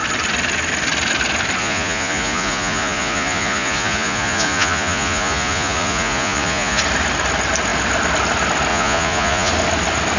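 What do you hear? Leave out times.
A JR 205 series electric commuter train approaching.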